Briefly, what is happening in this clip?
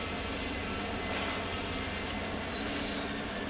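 Excavators, one a John Deere, working a building demolition: a loud, steady low rumble of heavy machinery.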